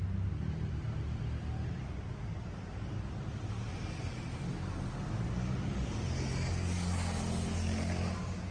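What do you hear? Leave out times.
Busy city-street road traffic: a steady low rumble of engines and tyres.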